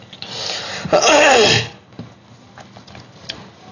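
A man sneezes loudly once, about a second in, after a softer breathy intake.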